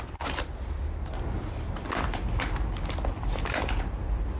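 Small metal tools and parts clinking and clattering as they are tipped out of a stiff plastic zip bag onto a rubber mat, with the bag's plastic crinkling as it is handled. The loudest clicks come about two seconds in and again near the end.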